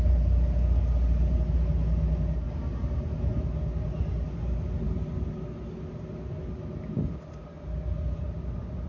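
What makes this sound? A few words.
metro train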